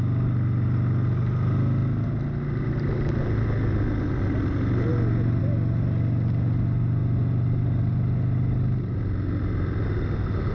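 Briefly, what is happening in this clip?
Harley-Davidson Sportster's air-cooled V-twin engine running steadily as the bike rides along.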